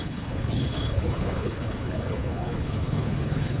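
Busy street ambience: a steady rumble of traffic, with the voices of passers-by mixed in.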